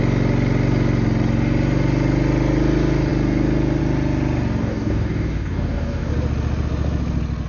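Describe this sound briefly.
Four-wheeler (ATV) engine running while riding a dirt trail, its note falling and picking up again several times as the rider slows and speeds up.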